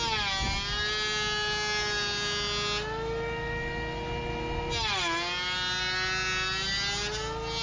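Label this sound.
power planer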